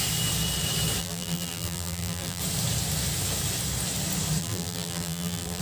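Chicken fry (chicken in onion-masala gravy) sizzling softly in a nonstick kadai as a spatula stirs it. The sizzle fades slowly because the stove has been switched off.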